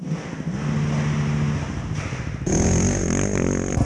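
Quad bike (ATV) engine running at a steady speed. About two and a half seconds in, the sound changes abruptly to a quad engine running close by, its pitch wavering.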